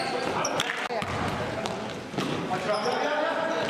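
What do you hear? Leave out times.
A basketball bouncing on a gym floor amid the voices of players and spectators.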